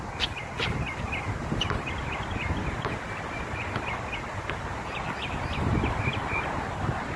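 A basketball striking the hoop and bouncing on an outdoor hard court: a few sharp knocks in the first three seconds. Small birds chirp over and over throughout, with a steady low rumble underneath.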